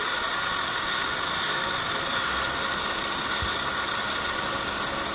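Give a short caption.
CNC milling machine running with flood coolant spraying over the workpiece: a steady hiss with a few faint steady whining tones.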